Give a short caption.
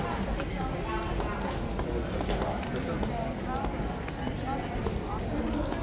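Crowd of visitors talking in many overlapping voices, with scattered footsteps on stone paving.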